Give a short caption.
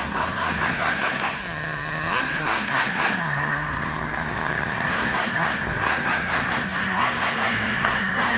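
Traxxas TRX 3.3 two-stroke nitro engine of a Revo 3.3 RC truck running during break-in. It idles high-pitched while the throttle is blipped again and again.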